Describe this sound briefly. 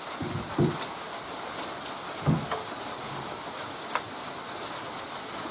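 Steady light rain falling.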